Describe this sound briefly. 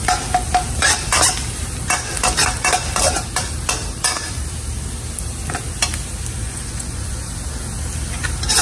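Metal spatula scraping and tapping against a wok in quick, irregular strokes as minced garlic, ginger, shallot and dried chilies sizzle in hot oil, being sautéed until browned.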